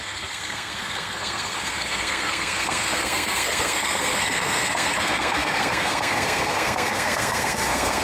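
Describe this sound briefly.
Narrow-gauge steam train running past with its coaches, wheels clicking over the rail joints.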